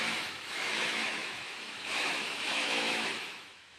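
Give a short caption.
Electric drill boring into a plastered wall to mount an air conditioner.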